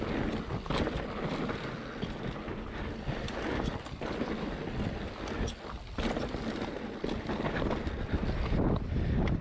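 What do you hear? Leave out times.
Wind buffeting the action-camera microphone over the rumble of mountain bike tyres on a rocky dirt trail, with frequent knocks and rattles as the bike rolls over stones.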